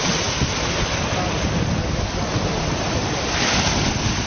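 Wind buffeting the microphone over the steady wash of small surf on a sandy beach.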